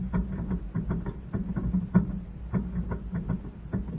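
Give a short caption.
LG washing machine drum heard from inside.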